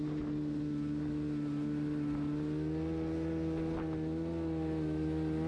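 Kawasaki 750 two-stroke jet-ski engine powering a jet jon boat, running steadily at speed; its pitch rises slightly about three seconds in, then eases back.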